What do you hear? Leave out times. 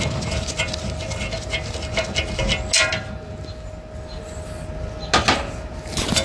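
Gloved fingers turning a set screw out of the metal hub of an old air conditioner condenser fan blade, with light rapid ticking and rubbing.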